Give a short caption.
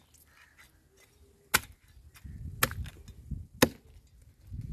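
Heavy cleaver chopping through a large common carp's head on a wooden chopping block.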